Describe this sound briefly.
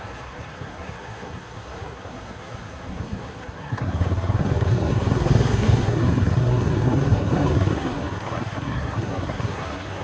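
A Honda Wave S110's small single-cylinder four-stroke engine running as the motorbike is ridden along a street.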